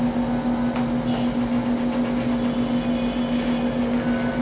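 A steady low electrical hum with a background hiss, and a few faint short squeaks of a marker writing on a whiteboard.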